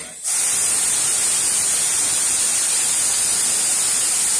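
Puffing Billy narrow-gauge steam locomotive, standing still, letting off steam with a loud, steady hiss. A short burst comes right at the start, and the full hiss holds from about half a second in.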